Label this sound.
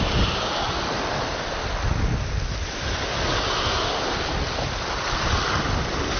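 ocean waves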